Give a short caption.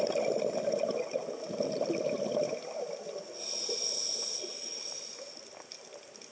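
Underwater sound of a scuba diver breathing on a regulator.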